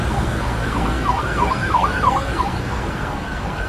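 A siren sounding in fast rising-and-falling sweeps, about three a second, growing louder toward the middle and then fading, over a low steady rumble.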